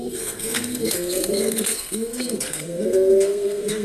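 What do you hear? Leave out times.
Domestic pigeons cooing in a loft: a run of repeated rising-and-falling coos, with a few faint clicks.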